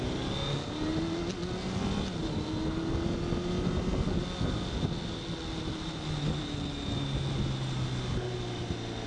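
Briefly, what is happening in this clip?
Suzuki Hayabusa's inline-four engine running under way, its pitch rising and falling several times as it accelerates and backs off through the gears, over wind and road noise.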